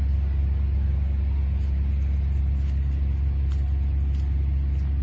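Steady low rumble of a running motor, with a few faint light clicks above it.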